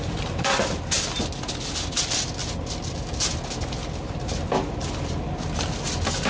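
Aluminium foil crinkling and crackling in irregular bursts as gloved hands press and fold it over the edges of a grill drip pan.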